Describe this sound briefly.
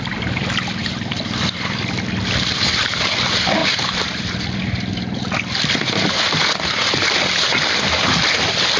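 Sea water splashing and sloshing as a net bag full of sea urchins is swished back and forth beside the boat to knock off their spines. A small engine runs steadily underneath.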